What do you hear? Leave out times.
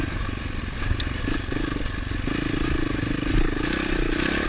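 Dirt bike engine running as the bike is ridden up a rutted dirt track, the throttle rising and falling.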